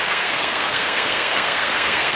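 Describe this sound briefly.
Steady rain falling.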